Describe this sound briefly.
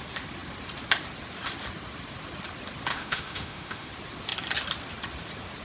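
Small craft scissors snipping paper, trimming an overhanging edge: a string of quiet, irregular snips.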